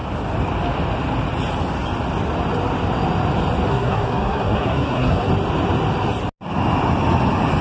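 Steady rumble of bus engines and street traffic. It breaks off for an instant near the end, then comes back a little louder with a city bus close by.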